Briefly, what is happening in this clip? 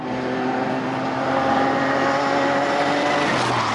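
Rally cars at full throttle on a gravel stage, engine pitch climbing and dropping through the gear changes as each car passes.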